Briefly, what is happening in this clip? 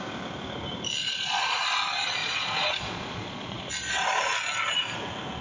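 Table saw cutting wooden boards.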